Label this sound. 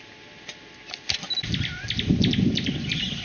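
bird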